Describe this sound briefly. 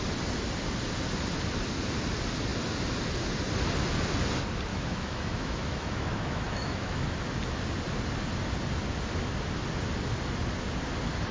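Steady rushing of a mountain stream, with water pouring over a low weir.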